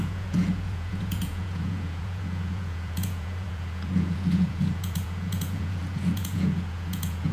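Computer mouse clicks: several scattered single clicks over a faint steady low hum.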